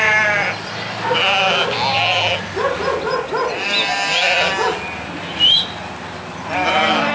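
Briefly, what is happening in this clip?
A large flock of sheep bleating, many overlapping quavering calls one after another, some high and some low.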